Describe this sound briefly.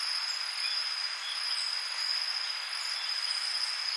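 Night insect chorus of crickets: one steady high-pitched trill that never breaks, over a dense hiss of many more insects, with a few faint short chirps scattered through it.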